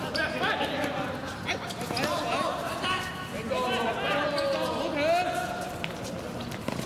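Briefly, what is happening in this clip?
Footballers shouting calls to one another across a hard court, with a few sharp thuds of the ball being kicked and bouncing on the hard surface.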